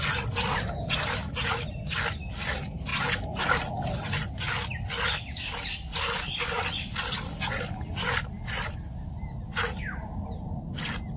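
Cow being milked by hand: milk squirting from the teats into a plastic bucket in a steady rhythm of about two to three squirts a second, with a few pauses near the end.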